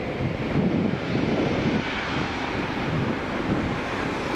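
Airbus A380's four jet engines running loud and steady as the airliner rolls for takeoff, with wind buffeting the microphone.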